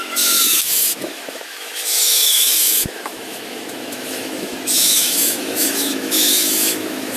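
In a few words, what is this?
quenching steel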